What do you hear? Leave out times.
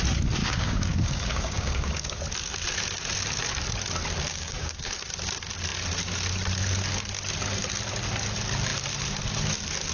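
Water running and sloshing over a green plastic riffled gold-cleanup tray, washing muddy gold concentrates across the riffles.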